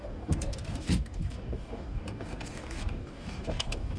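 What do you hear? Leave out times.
Wind buffeting the microphone on a small fishing boat, with scattered clicks and knocks from fishing gear being handled.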